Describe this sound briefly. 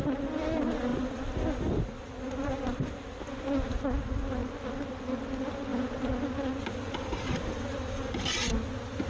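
Honeybees buzzing around an opened hive in a steady low hum, with scattered knocks and scrapes as hive boxes and frames are handled.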